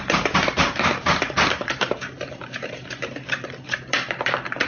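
A utensil stirring in a pot, scraping and clicking rapidly against its sides, with a few louder knocks on the pot near the end.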